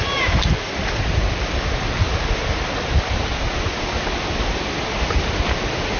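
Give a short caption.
Rocky jungle stream rushing over stones, a steady hiss of running water, with irregular low rumbles of wind and handling on the microphone.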